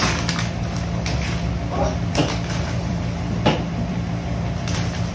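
Wrapping paper being torn off a gift box by hand: a rustling rip right at the start, then a few short sharp tearing crackles spread through the rest, over a steady low hum.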